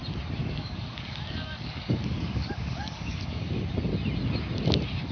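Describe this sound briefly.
Low, uneven rumbling of wind buffeting the microphone.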